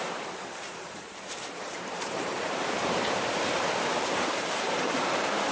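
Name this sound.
sea waves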